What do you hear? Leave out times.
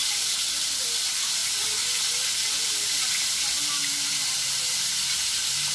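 Whole small fish (matambaka, bigeye scad) frying in shallow hot oil in a wok: a steady, even sizzle.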